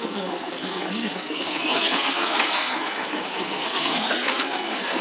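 Radio-controlled off-road trucks racing on the track: several motors whine high, their pitch rising and falling as the trucks accelerate and brake, over a steady hiss of drivetrains and tyres.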